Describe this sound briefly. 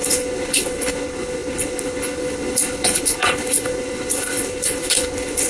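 Light clicks and clinks of a steel bowl and plates.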